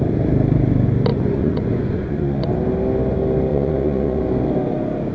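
Two-stroke 50cc Asiastar automatic scooter running while being ridden. A clearer engine tone comes up and rises gently in pitch over the second half.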